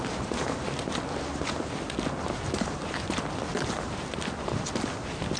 Sound effects > Human sounds and actions
Walking on wet asphalt. This sound was recorded by me using a Zoom H1 portable voice recorder. Tempo 141 bpm.
asphalt, foot, footsteps, steps, Walking, wet